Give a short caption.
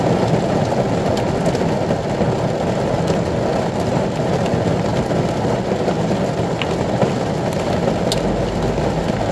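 Steady rumble inside a ute's cabin with its engine running in the rain, with a few faint ticks scattered through.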